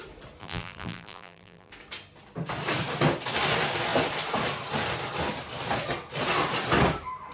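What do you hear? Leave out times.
Groceries being put into the bottom freezer of a fridge-freezer: plastic packaging rustling and freezer drawers sliding and clicking.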